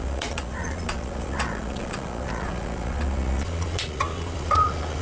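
Scattered sharp clicks and clinks: a knife tapping an eggshell to crack it and a steel ladle knocking against a small steel bowl, over a steady low hum.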